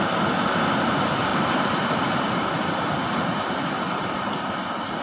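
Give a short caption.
Self-propelled corn harvester running as it cuts through standing maize.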